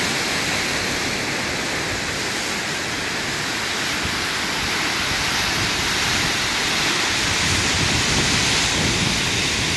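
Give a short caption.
Ocean surf washing and breaking around rocks, a steady hiss of water.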